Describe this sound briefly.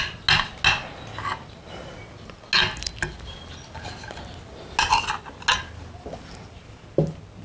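Metal spoon clinking and scraping against a glazed clay dish while rice is served.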